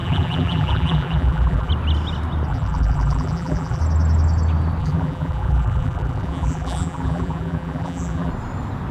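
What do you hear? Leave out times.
Birds singing repeated high phrases and trills over a steady outdoor hiss.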